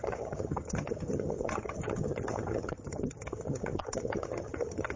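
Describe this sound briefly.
Underwater ambience: a dense, irregular crackle of clicks over a low rumble.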